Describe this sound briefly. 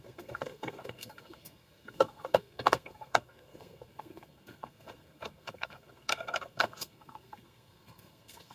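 Small screwdriver working the tiny screws out of an Asus A43S laptop's plastic base: scattered light clicks and scrapes.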